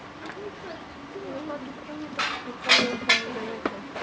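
Soft voices talking quietly, with three short, louder hissing sounds about two and a half to three and a half seconds in.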